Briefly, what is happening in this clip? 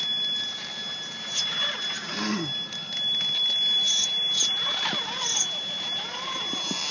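Traxxas Summit RC rock crawler's electric drive giving a high, steady whine that breaks off now and then as it crawls slowly over wooden boards.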